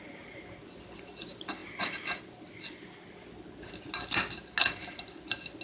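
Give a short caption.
Metal fork clinking and scraping against a ceramic plate as it cuts through small pancakes, in three short spells of taps.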